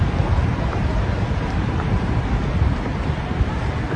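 Street ambience: a low, uneven rumble with wind buffeting the microphone, and no single sound standing out.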